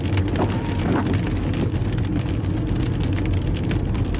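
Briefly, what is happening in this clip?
A car's engine and tyres running on a wet road, heard from inside the car, with a steady low hum and road noise. Rain is falling on the car, and a few short higher-pitched sounds come now and then.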